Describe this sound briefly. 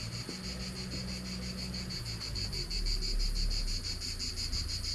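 Steady chorus of insects: a high, continuous buzzing with a fine, fast pulse, over a low rumble.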